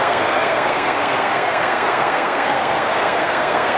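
Football stadium crowd cheering after a goal, a steady wall of crowd noise.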